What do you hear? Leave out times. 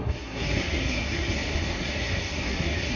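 A KTX high-speed train pulling into the station with a low rumble and hum.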